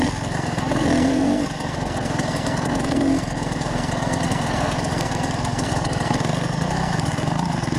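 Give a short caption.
Motorcycle engine running under way, its note shifting up and down with the throttle.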